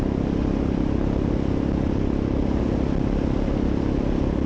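Motorcycle engine running steadily at cruising speed while riding, its level even throughout with no rise or fall in revs.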